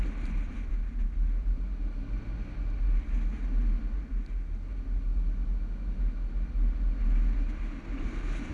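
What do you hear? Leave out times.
Toyota Land Cruiser driving over soft sand dunes: the engine runs under load with a steady low rumble and wind noise.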